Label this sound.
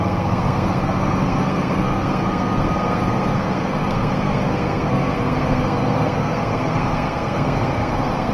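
truck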